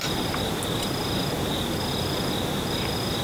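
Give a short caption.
Crickets and other insects chirping steadily.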